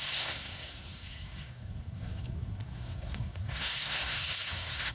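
Air hissing from a trailer tire's valve stem as a screw-on hose chuck is threaded onto it. The hiss comes in spurts: a loud one that fades about half a second in, another about three and a half seconds in, and a short sharp one near the end. The tire holds about 80 PSI.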